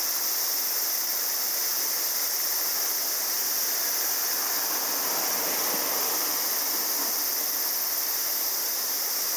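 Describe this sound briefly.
Mountain river running over shallow rocky riffles: a steady, hissing rush of water.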